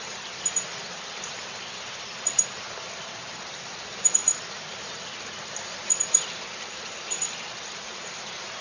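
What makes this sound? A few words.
northern cardinal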